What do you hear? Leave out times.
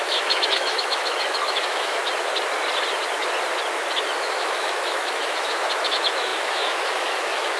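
Steady rushing outdoor background noise, with a few songbird chirps and a short trill above it.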